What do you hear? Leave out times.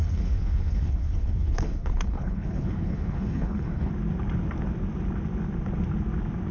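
Snowstorm wind buffeting the microphone of an action camera on a moving bicycle: a loud, steady low rumble.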